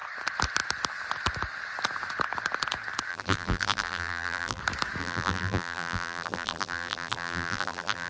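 Torrential rain pouring down on flooded pavement, a steady hiss dotted with many sharp, close drop hits, with a low rumble about three to five seconds in.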